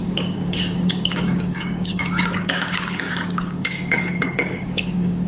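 A spoon clinking and scraping against dishes in many quick, light clicks, over a steady low hum.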